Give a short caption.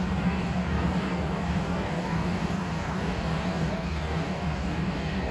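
A standing passenger train's diesel engines and air-conditioning plant running steadily.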